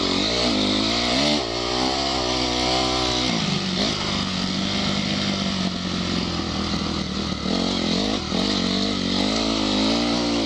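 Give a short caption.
Motocross bike engine being raced, its pitch climbing and dropping over and over as the rider opens and closes the throttle and shifts.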